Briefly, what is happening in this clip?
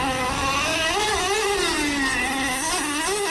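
Traxxas Slayer Pro 4x4's TRX 3.3 nitro engine running hard around a track, its high buzzing note rising and falling over and over as the throttle opens on the straights and closes into the corners.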